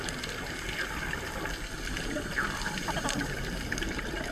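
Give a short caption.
Underwater sound of scuba divers breathing out through their regulators: bubbles gushing and rising, over a steady crackle of small clicks.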